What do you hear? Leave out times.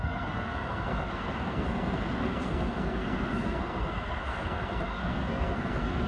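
Japanese level-crossing warning bell ringing its steady, rapid kan-kan.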